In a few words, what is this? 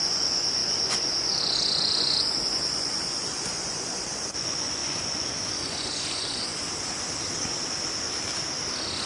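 insects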